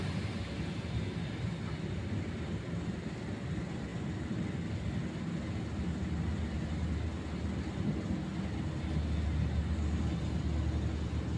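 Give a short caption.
ER2K electric multiple unit running along the track, heard from inside the carriage: a steady rumble of wheels and running gear.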